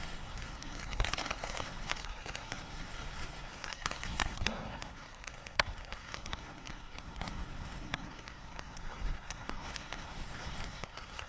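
Crackling noise: a steady hiss with many scattered clicks and a faint low hum.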